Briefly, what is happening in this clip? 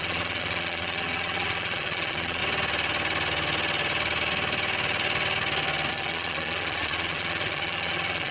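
A small engine aboard an outrigger fishing boat running steadily, a constant unbroken drone.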